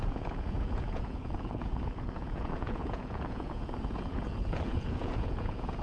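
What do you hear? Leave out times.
Wind rumbling on the microphone while a mountain e-bike rolls over rocky trail, with a steady patter of small clicks and rattles from the tyres and bike.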